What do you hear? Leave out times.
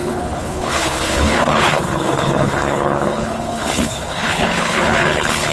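Mikado Logo 600 electric radio-controlled helicopter on a 12-cell battery in flight: a steady motor and rotor whine.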